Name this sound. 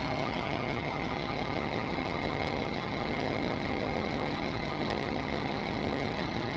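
truck engine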